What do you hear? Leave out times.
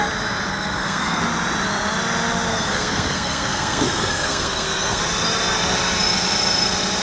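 The electric lift motors and propellers of a homemade VTOL model aircraft hovering as it comes down to land, a steady whirring drone with a pitch that wavers up and down as the motor speeds are adjusted.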